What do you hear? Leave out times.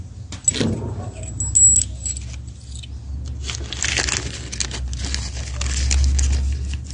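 Small metal parts and tools being handled on a workbench: scattered clinks, rattles and rustling.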